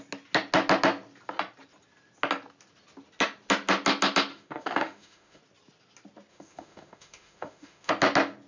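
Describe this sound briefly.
Pine stool-frame rails clattering and knocking against each other and the wooden workbench as they are handled, in bunches of quick knocks with short quiet pauses between.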